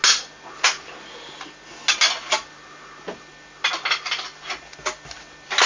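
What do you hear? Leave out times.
Sharp metallic clicks and snaps, irregularly spaced, from a shotgun's action and mechanism being worked by hand.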